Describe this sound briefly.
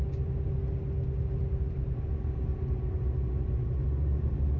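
Steady low rumble of a car's road and engine noise heard from inside the cabin at highway speed.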